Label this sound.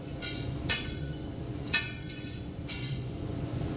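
hammer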